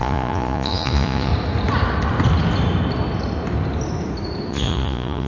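Indoor basketball game on a hardwood court: many short, high-pitched sneaker squeaks and a few ball bounces over a steady low rumble of the hall, with voices in the background.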